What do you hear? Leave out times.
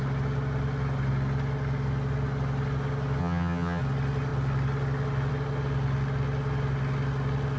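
Fordson Super Major tractor's six-cylinder diesel engine running steadily under load while pulling a three-furrow plough through the soil.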